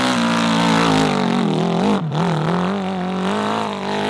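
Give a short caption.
Modified hill-climb motorcycle engine running hard under load up a steep dirt slope, its pitch wavering up and down as the throttle is worked.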